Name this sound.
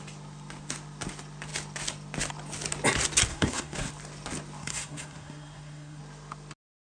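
clicking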